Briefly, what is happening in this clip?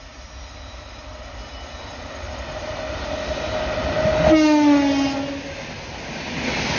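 An Indian Railways express train passing at speed.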